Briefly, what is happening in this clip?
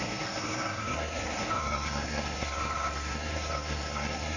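Caterpillar 252 skid steer's diesel engine running steadily while working.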